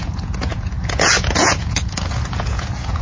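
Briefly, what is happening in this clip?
Adhesive tape pulled off the roll in short rips.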